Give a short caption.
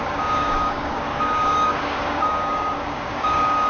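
Combine harvesters and a tractor running steadily at work.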